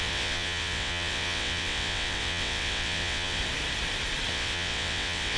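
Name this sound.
stream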